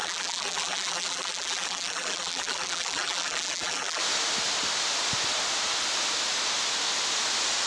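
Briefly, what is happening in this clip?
Steady, even rushing hiss like running water or moving air, with a few faint ticks scattered through it.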